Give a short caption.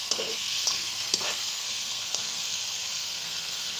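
Boneless chicken pieces with soy sauce and tikka masala sizzling steadily in a pan, simmering in the water the chicken has released.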